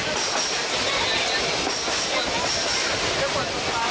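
Narrow-gauge train running at speed, heard from an open-sided coach: a steady rolling rumble of wheels on rail, with a faint repeating high ring from the running gear.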